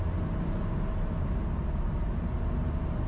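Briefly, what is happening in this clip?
Volvo B7TL double-decker bus's 7-litre six-cylinder diesel and drivetrain running steadily under way, heard from inside the bus.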